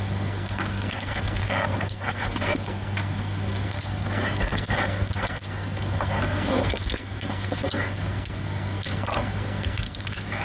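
Handling noise from small parts: scattered light clicks, taps and rattles as hands work a plastic SG90 micro servo and its wires, with one sharper click about two and a half seconds in. A steady low hum runs underneath.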